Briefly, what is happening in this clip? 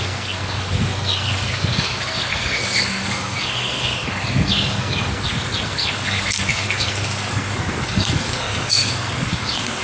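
Small birds chirping and twittering now and then in the background over a faint, steady low hum.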